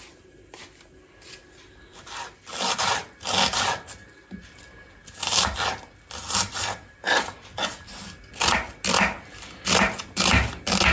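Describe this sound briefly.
Kitchen knife chopping a peeled onion on a wooden cutting board.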